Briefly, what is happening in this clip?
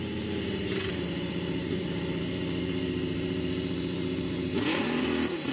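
Ferrari SF-21 Formula One car's turbocharged V6 running on track.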